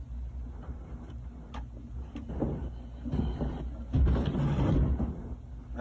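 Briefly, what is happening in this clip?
Handling noise and light knocks as a phone is moved and set down on a shelf.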